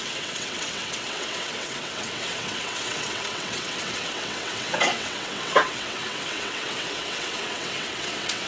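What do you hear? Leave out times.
Cauliflower sizzling in a metal pot over a wood fire, with a metal ladle clinking against the pot several times as it is stirred.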